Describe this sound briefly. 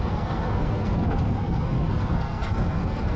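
Wind buffeting the microphone over a steady low rumble of the boat at sea, with a few faint light clicks from scissors and bait being handled on the cooler lid.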